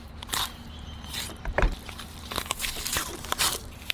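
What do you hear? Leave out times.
Raw chicken breast being deboned.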